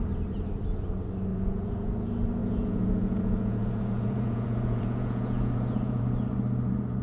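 C5 Corvette's V8 exhaust with a steady drone at constant engine speed.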